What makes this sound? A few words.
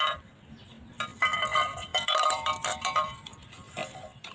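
rooster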